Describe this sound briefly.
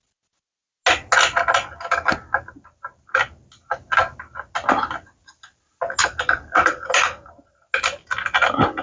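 Irregular clicking and clinking of small metal parts and hand tools being handled, in short clusters with brief pauses, a few of the clicks ringing briefly.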